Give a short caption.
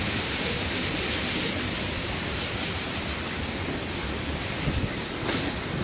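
Freight train's tank cars rolling past on the downgrade: a steady rumble of wheels on rail.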